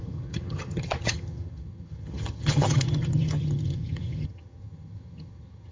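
Handling noise as the overhead camera is taken down and moved: two sharp clicks in quick succession just over half a second in, then a rustle. Under it is a low steady hum that stops about three quarters of the way through.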